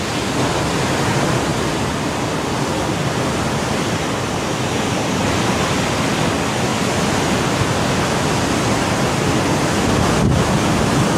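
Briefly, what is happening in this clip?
Sea surf breaking on a rocky shore: a steady rushing wash that swells and eases a few times.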